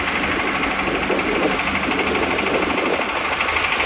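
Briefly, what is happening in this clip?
A small boat's motor running steadily under a rushing hiss of moving water.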